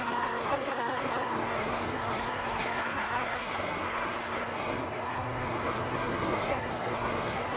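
Model trains running on a layout: a steady rolling noise of motors and wheels on the track, with a constant low hum.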